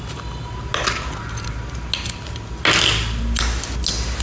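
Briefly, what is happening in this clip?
A small clear plastic cup of slime being opened and handled.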